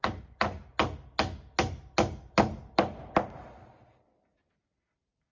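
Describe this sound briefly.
Hammer driving hand-forged rosebud nails into wooden roof sheeting boards.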